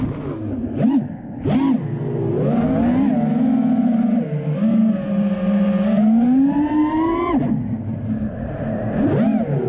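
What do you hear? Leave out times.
Brushless motors and propellers of a 4S FPV freestyle quadcopter whining, the pitch sweeping up and down with throttle.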